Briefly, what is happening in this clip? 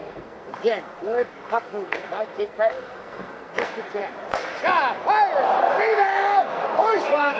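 Ice hockey arena sound: voices carry throughout.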